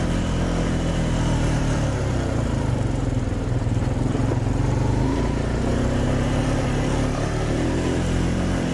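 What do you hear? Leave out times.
ATV engine running under way over dirt and grass tracks, its pitch rising and falling as the throttle opens and closes.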